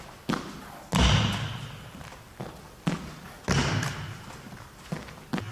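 Running footsteps and heavy lunge landings of a badminton player's court shoes on a sports hall floor, doing a shuttle run. Two heavy landing thuds about a second and a half and three and a half seconds in stand out among lighter steps, each echoing briefly in the hall.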